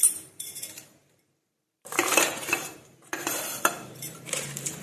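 Slotted steel spatula clinking and scraping against a stainless steel kadai holding boiled peanuts, in a few short bouts of clatter, broken by a moment of dead silence about one and a half seconds in.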